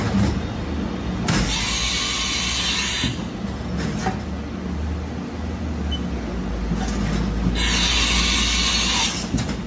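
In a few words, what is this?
machine shop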